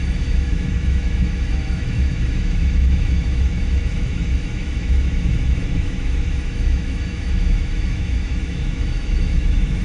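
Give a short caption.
Cockpit noise of a Cessna Citation V taxiing: a steady low rumble with thin, steady whine tones from its Pratt & Whitney JT15D turbofan engines running.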